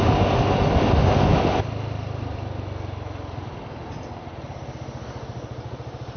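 Motor scooter running with road and wind noise that drops off abruptly about one and a half seconds in, then fades as the scooter slows to a stop, leaving a faint, even low pulse of the engine idling.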